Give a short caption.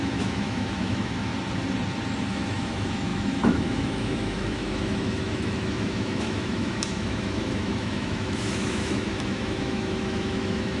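Two-roll silicone mixing mill running steadily: a continuous motor-and-gear hum holding a few steady tones, broken by a handful of short sharp clicks.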